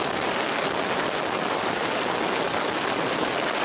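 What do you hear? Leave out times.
Heavy wind noise on the microphone of a 1989 Honda CB1 (CB400F) ridden at speed, with its 400 cc inline-four engine running beneath the rush.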